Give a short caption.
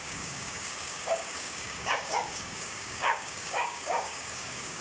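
Heavy rain falling steadily, with a dog barking repeatedly, often two barks in quick succession.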